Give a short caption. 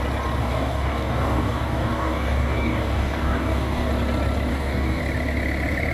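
Small narrow-gauge diesel locomotive's engine running steadily as it hauls a short train of goods wagons slowly past.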